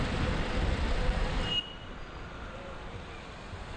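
Wind rush and engine and road noise from riding a scooter along a road, cutting off suddenly about two seconds in to a quieter street background.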